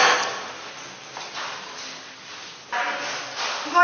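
Stainless steel mixing bowl set down on a stone countertop, a sharp clank with a metallic ring that fades over about a second. Near the end, a spoon scraping and stirring a potato and cabbage mixture in a plastic bowl.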